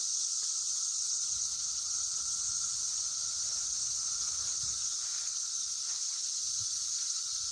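Large chorus of periodical cicadas (newly emerged) calling together: a loud, steady, high-pitched drone with a fainter lower steady tone beneath it.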